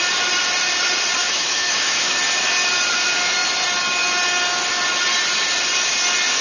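Very loud DJ sound-system output, overloaded on the phone microphone into a steady hissing wash with a few held tones and no clear beat.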